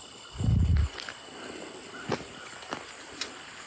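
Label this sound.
insects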